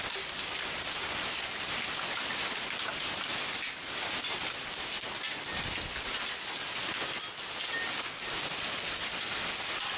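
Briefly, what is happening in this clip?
Heavy thunderstorm rain pouring down: a steady dense hiss full of sharp ticks from drops striking nearby surfaces.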